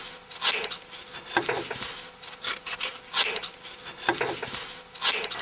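Scissors snipping: three sharp snips about two seconds apart, with faint rustling and rubbing between them.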